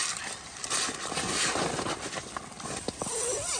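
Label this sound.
plastic bag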